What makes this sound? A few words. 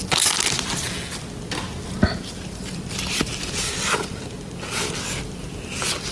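foil wrapper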